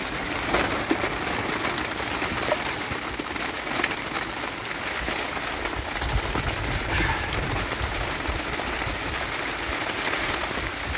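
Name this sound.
rain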